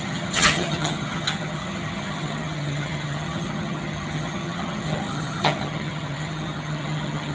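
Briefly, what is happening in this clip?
JCB 3DX backhoe loader's diesel engine running steadily while its backhoe arm digs.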